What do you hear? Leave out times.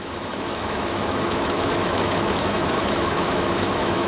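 Steady crackle and sizzle of a stick-welding (shielded metal arc) electrode burning against steel plate.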